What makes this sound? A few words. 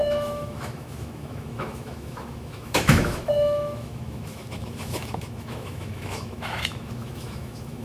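door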